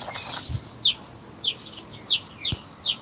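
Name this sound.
bird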